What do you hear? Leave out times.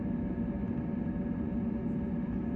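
Cabin sound of an Airbus A320neo taxiing: a steady engine whine with several held tones over a low rumble.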